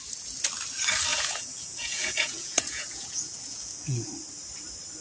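Hands rustling through dry grass while picking bamboo shoots, with a few sharp snaps as the shoots are broken off.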